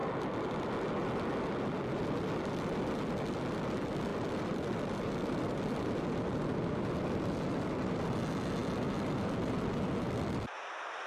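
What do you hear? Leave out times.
Rocket engines at liftoff: a loud, steady rushing noise with a deep rumble.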